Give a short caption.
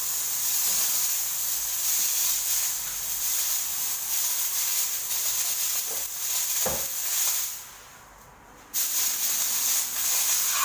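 Steak searing in a hot frying pan, a steady loud sizzle with a few small pops of spattering fat.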